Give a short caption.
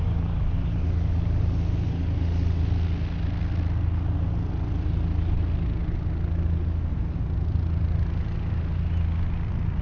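A steady low engine drone with a slight regular pulsing, under a faint hiss.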